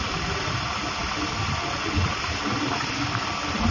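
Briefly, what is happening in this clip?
Fishing reel being wound, a mechanical ratcheting over a steady hiss, with irregular low knocks.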